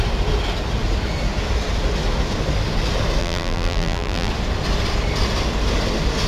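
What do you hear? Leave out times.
Freight train cars, a boxcar and bulkhead flatcars, rolling steadily past on the track.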